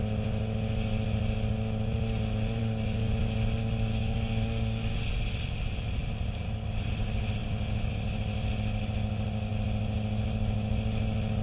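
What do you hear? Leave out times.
Motorcycle engine running steadily at low road speed, heard from a helmet-mounted camera.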